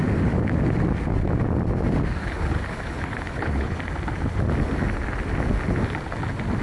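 Wind rushing over a bike-mounted microphone, over the crackle of bicycle tyres rolling on a gravel towpath.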